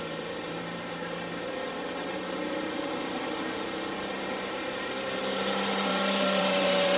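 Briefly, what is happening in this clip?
Diesel pulling truck's engine running at the line.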